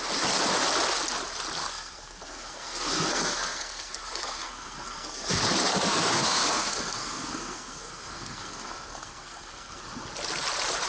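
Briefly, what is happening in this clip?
Soft water washing and splashing.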